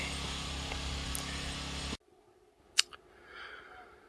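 Steady outdoor background noise with a low hum under it, cutting off suddenly about two seconds in. Then near silence, broken by a single sharp click about a second later.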